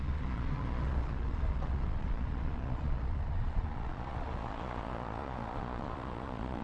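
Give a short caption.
A car driving on city streets: steady engine and tyre rumble, heaviest at the low end.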